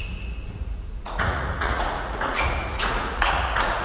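Table tennis rally: the ball clicking sharply off the paddles and the table, one lone click near the start and then a quick run of hits, about two a second, from about a second in.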